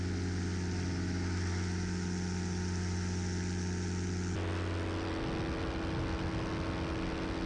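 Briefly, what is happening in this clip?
Miniplane paramotor's Top 80 single-cylinder two-stroke engine and propeller running steadily in flight, a loud drone.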